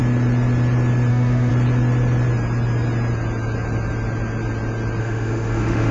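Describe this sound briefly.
Model airplane's motor running steadily, heard close up from a camera strapped to the plane.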